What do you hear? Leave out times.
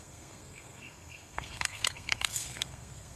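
Outdoor ambience.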